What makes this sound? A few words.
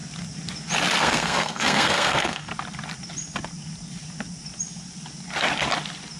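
leaf litter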